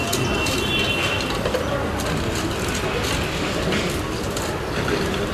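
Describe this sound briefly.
Scattered light clicks and knocks of arrows being handled and counted, over faint indistinct voices.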